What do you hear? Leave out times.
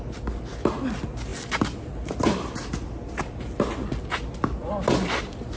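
Tennis rally on a clay court.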